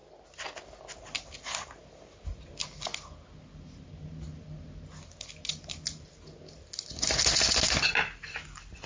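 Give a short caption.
Wooden pegs of an AniOne dog-puzzle board clicking and knocking against the board as a dog noses them out of their holes.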